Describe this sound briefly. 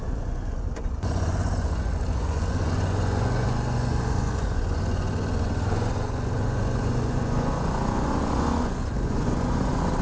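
Brand-new 2024 Harley-Davidson Low Rider ST's stock-exhaust Milwaukee-Eight 117 V-twin accelerating hard up through the gears, heard from the rider's seat. The engine pitch climbs, falls back at each of several upshifts and climbs again, under steady wind rush on the microphone.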